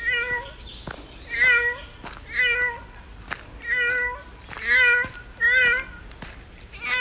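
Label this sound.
cat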